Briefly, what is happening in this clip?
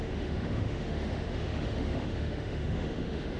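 Wind buffeting the microphone over the rush of water against a boat, with a boat engine humming low underneath.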